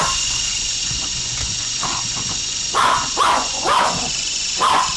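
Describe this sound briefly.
Chihuahua barking sharply in two quick bursts at a toy RC helicopter whose electric motor gives a steady high whine.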